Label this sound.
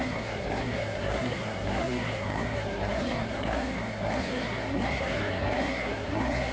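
motorcycle engine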